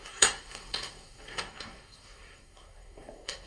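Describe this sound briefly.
Handling knocks and clicks of metal type and small hand tools on a wooden workbench.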